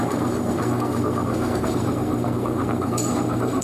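A dog panting steadily, with a short, sharp scratchy noise near the end.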